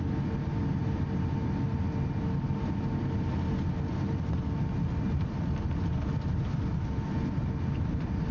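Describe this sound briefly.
Cabin noise of an Airbus A350-900 airliner taxiing: a steady low rumble with a steady hum at two pitches over it.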